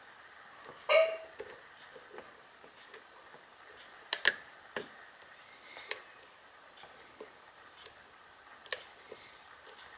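Scattered faint metallic clicks of a hook pick lifting the pins of a Buffo cylinder lock held under a tension wrench, a lock whose pins are thought to be all serrated. A brief pitched sound about half a second in.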